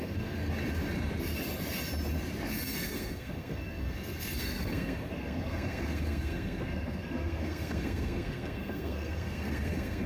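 Tank cars of a long freight train rolling past close by: a steady, loud rumble of steel wheels on the rails.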